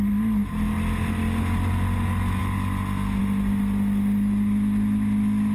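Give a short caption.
Vehicle engine held at high revs during a burnout.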